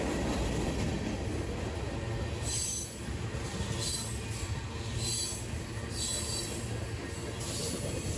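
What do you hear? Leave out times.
Freight cars of a mixed manifest train (boxcars, tank cars and gondolas) rolling steadily past close by. A heavy, continuous rumble of steel wheels on rail runs throughout, with repeated brief high-pitched wheel squeals and screeches on top.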